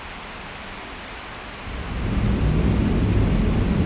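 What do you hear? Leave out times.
Steady heavy rain hiss.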